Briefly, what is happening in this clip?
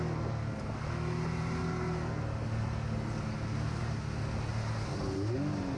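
Can-Am Maverick X3 Turbo side-by-side's turbocharged three-cylinder engine running under load, heard from the driver's seat. The revs swell and drop over and over as the throttle is worked on and off.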